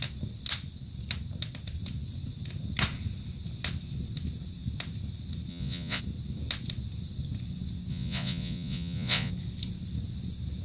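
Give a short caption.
Wood fire burning in a fireplace: irregular crackling and sharp pops over a steady low rumble of the flames, with a handful of much louder pops scattered among the small crackles.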